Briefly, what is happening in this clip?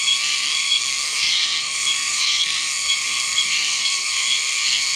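Dense, steady chorus of cicadas and other insects, with a call that pulses over and over on top of a continuous high drone.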